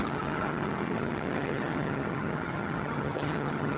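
Steady outdoor street noise with a low rumble like distant traffic, broken by two short sharp clicks, one just after the start and one about three and a half seconds in.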